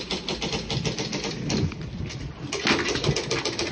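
A rapid run of sharp clicks, with a louder sharp hit about three seconds in.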